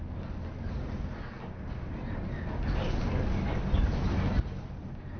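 Bus running along the road, heard from inside the passenger cabin: a steady low engine and road rumble that grows louder about two and a half seconds in and drops off suddenly shortly before the end.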